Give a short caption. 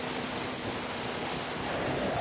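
Polaris Rush Pro-R two-stroke snowmobile running along at speed, its engine note rising and falling under heavy wind rush on the microphone.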